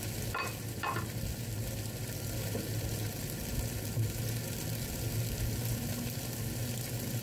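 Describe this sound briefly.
Tofu cubes sizzling steadily as they fry in hot oil in a nonstick pot.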